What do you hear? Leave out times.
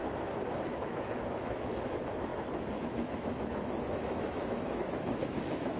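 Freight train cars rolling past, steel wheels running on the rails in a loud, steady noise.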